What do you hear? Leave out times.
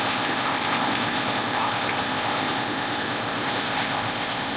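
Bench grinder running with a diamond dressing tool held against the face of its grinding wheel: a steady motor hum under a continuous hiss as the diamond cuts the rounded, metal-loaded wheel back to a flat, square face.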